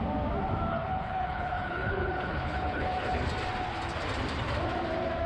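A fairground Ferris wheel running with riders aboard: a steady, loud rumble with several long, held tones over it, typical of the wheel's metal structure in motion.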